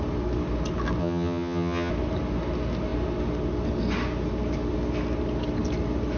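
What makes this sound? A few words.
hum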